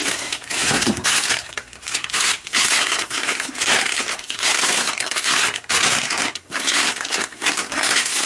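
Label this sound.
plastic bag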